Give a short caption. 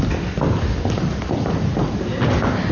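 Footsteps on a wooden stage: a run of irregular taps and thuds as someone walks across the boards and up the set's stairs.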